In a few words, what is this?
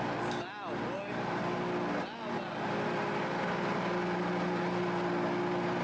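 car engine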